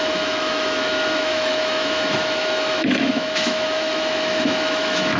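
Wire feed motor of a Hynade MTS155 FX flux-core welder running at its highest speed with a steady hum, pushing wire through the gun. A few clicks and knocks from handling the gun sound over it, the loudest about two and a half seconds in.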